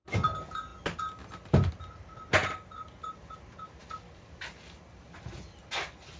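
A door being opened as someone steps inside: a run of sharp knocks and clatters begins after a moment of silence. A short high squeak repeats about three times a second and dies away over a few seconds, and a few more knocks follow.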